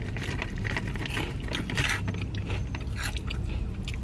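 Hot Cheetos being chewed close to the microphone: a run of crisp, irregular crunches as the puffs are bitten and broken up.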